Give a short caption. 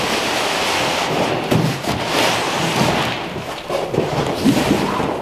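Cardboard packaging being pulled apart and plastic wrapping rustling and crinkling as a gas grill is unpacked.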